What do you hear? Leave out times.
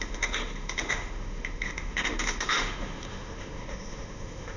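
Cordless drill-driver driving screws into the faceplate of a mortice lock on the door edge.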